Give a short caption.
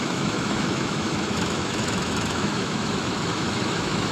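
Diesel engines of a JCB 3DX backhoe loader and farm tractors running steadily.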